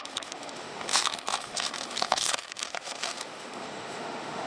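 Foil trading-card pack wrapper crinkling and tearing in the hands as the pack is ripped open and the cards pulled out, in a run of crackly bursts over a couple of seconds.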